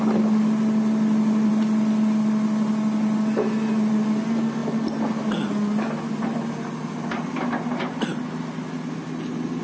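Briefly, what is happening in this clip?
Diesel engine of a tracked hydraulic excavator running steadily under load, with scattered metal clanks and knocks as it hooks and drags a stripped excavator undercarriage on its steel tracks.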